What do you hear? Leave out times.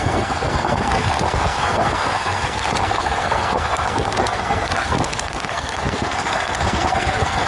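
A vehicle on the move: its engine running under steady road noise, with scattered small knocks and bumps.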